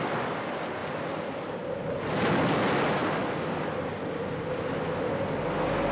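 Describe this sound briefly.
Rough sea with wind: waves surging and breaking.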